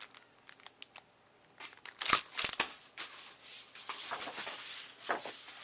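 Clear plastic packaging crinkling and paper rustling as packets of scrapbook supplies are handled, with a burst of sharp crackles about two seconds in and a softer rustle after it.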